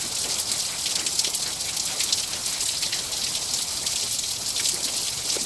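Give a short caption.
A faint, steady hiss with many small crackles scattered through it, heard throughout.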